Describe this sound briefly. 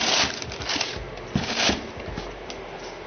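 Tissue paper rustling and crinkling as it is handled in a sneaker box.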